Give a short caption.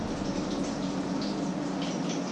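Food sizzling and crackling in a frying pan on an electric stove, a steady hiss full of fine pops, over a steady hum.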